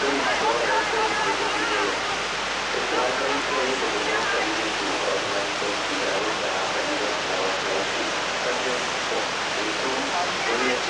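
Rushing whitewater of a canoe slalom course, a steady roar, with voices talking indistinctly over it.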